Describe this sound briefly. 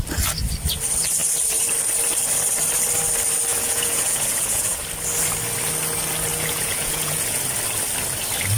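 Kitchen knife chopping green onions and dill on a wooden cutting board.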